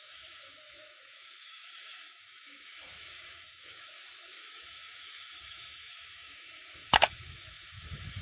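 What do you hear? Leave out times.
Steady hiss of fine mist from a trigger spray nozzle on a 2-litre plastic bottle pressurised with compressed air.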